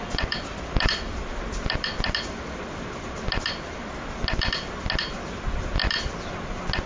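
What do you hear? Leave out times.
Key taps on a phone's on-screen keypad while a line of CNC program is typed in: about fifteen short clicks at uneven gaps, some coming in quick runs of two or three.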